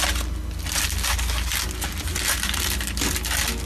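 Paper and plastic packaging crinkling and rustling in short, irregular crackles as a mailer envelope is handled and sticker packs in clear plastic sleeves are pulled out.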